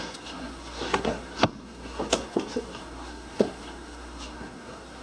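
A few scattered light knocks and clicks of glasses and bottles being handled on a bar counter, the sharpest about one and a half seconds in, over a steady low hum.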